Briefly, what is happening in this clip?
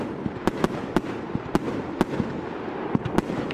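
Consumer firework battery (cake) firing in one continuous volley: a dense run of sharp reports and bursting stars over a steady rush of noise, starting abruptly.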